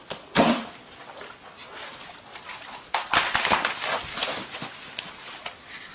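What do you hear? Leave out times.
A small Pomeranian makes small dog noises over rustling and clicking.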